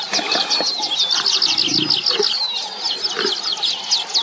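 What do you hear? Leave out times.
A dense chorus of wild birds chirping and trilling without a break, many fast, high trills overlapping.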